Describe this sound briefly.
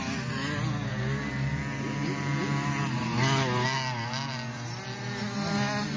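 Several 50cc two-stroke racing motorcycles running hard, their high-pitched engine notes rising and falling as the riders rev, shift and pass.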